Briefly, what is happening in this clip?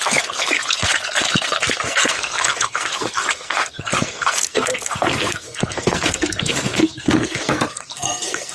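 Footsteps crunching and scraping over stony rubble and dirt.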